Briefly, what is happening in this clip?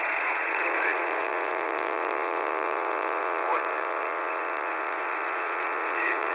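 Shortwave radio reception of The Pip's 6922 kHz frequency through a receiver's narrow voice-band audio: a steady buzzing drone made of many even tones over static hiss, with faint short chirps now and then.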